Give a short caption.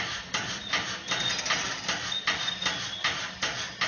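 Automatic pancake (spring roll wrapper) making machine running.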